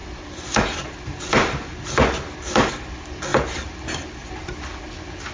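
Knife chopping slices off a cucumber onto a plastic cutting board: five sharp chops a little under a second apart, then a few faint taps.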